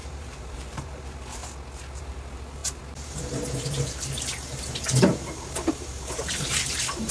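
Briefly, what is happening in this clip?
Cumin and nigella seeds frying in hot oil: a faint crackle with a few clicks.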